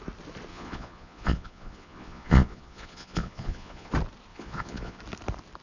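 A metal tree-planting tool jabbed into the forest floor several times, with dull thuds among rustling of undergrowth and leaf litter; the loudest thud comes about halfway through.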